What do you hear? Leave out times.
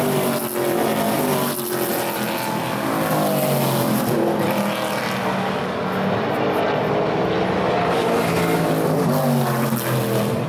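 Race car engines at high revs passing on the circuit, one car after another, their notes sliding up and down in pitch through gear changes as they go by. The sound is loud throughout.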